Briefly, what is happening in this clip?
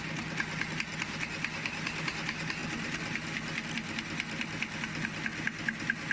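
Broom tufting machine running, its tufting head punching bristle tufts into a broom block in rapid, steady clacking strokes over a low hum.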